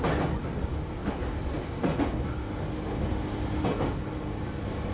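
Running sound heard inside a 115 series electric train's motor car: a steady low rumble of wheels and running gear, with a clack over the rail joints now and then. A steady hum joins about one and a half seconds in.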